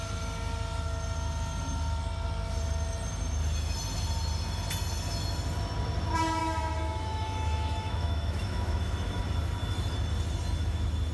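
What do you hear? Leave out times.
WDP-4D diesel locomotive's EMD two-stroke engine running with a deep, steady rumble as it pulls the train out, growing louder as it comes up and passes.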